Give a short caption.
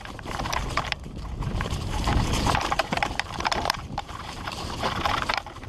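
Fully rigid Redline Monocog singlespeed mountain bike running fast down rough dirt singletrack: the tyres rumble over the ground while the unsuspended bike rattles and clatters with a steady run of sharp knocks, under a low rumble on the camera microphone.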